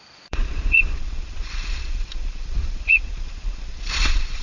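Wind rumbling on the microphone, starting abruptly about half a second in, with two short high whistled chirps, one about a second in and one about three seconds in, and a short hissing rush near the end.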